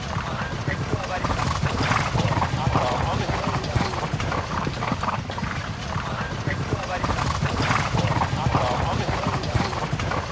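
Background ambience of an indistinct murmur of voices with horse hooves clip-clopping, steady in level throughout.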